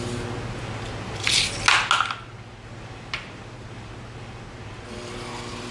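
A short rustle, then two sharp clicks in quick succession about two seconds in and a fainter click a little later, over a steady low hum: handling noise as the freshly thrown bowl on its bat is taken off the wheel to be set aside.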